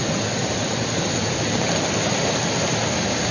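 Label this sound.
stream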